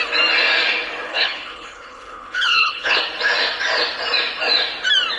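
Bird-scaring calls broadcast from PA speakers: a dense clamour of high, squealing bird cries with a short falling screech about every two and a half seconds, dipping into a brief lull about one and a half seconds in.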